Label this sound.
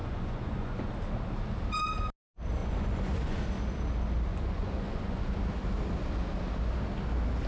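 traffic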